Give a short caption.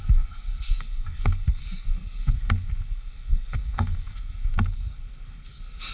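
Airsoft guns firing single shots.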